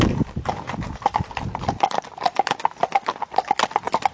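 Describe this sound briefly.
Horse hooves clip-clopping in a quick, steady run of sharp strikes, heard from the saddle.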